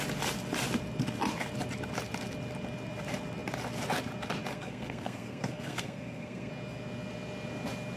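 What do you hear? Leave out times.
Cardboard product box being handled and opened.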